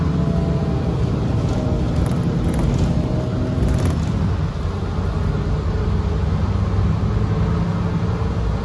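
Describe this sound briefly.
Interior of a 2017 Gillig Low Floor BRT 40 ft transit bus under way: a steady low engine and road rumble with a constant hum.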